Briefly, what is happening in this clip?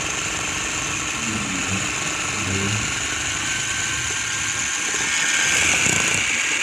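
A small motor whirring steadily.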